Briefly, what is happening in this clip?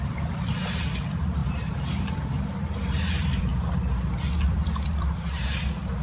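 Permethrin solution dripping and trickling back into a plastic bucket from a soaked garment held up over it, in scattered irregular splashes. The garment is left to drip on its own rather than wrung out.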